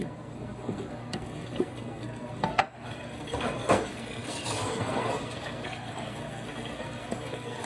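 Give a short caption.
Work sounds behind a café counter: a steady machine hum under scattered clinks and knocks of cups and utensils.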